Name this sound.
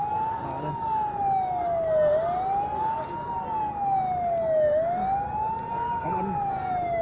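siren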